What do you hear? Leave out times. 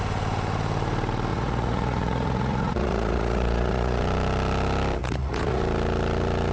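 Royal Enfield Interceptor 650's parallel-twin engine through AEW TE101 aftermarket exhausts, ridden under load.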